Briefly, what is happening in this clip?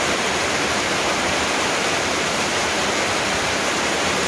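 Steady rushing noise, even and unbroken throughout, like running water.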